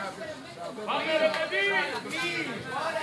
Greenmarket, Athina, Grecja - (527) BI Greenmarket on Saturday